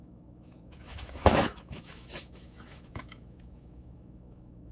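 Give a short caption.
Chef's knife chopping through a pineapple onto a plastic cutting board.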